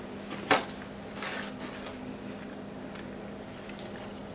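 Metal cutlery clicks once sharply against a styrofoam takeout container as food is cut, followed by a softer brief scrape. A faint steady low hum runs underneath.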